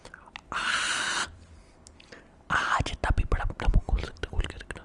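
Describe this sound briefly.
Close-miked ASMR mouth sounds.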